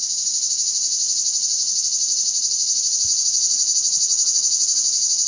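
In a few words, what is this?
cicada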